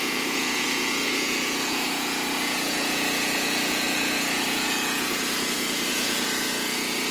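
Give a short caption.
A truck-mounted Lombardini 6,000-watt diesel generator running steadily just after being started.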